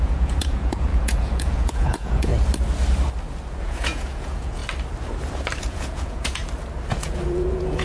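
Irregular sharp knocks and scrapes of hand tools working earth and stones: a hoe chopping and raking backfill soil and rocks. A heavy low rumble sits under the knocks for the first three seconds.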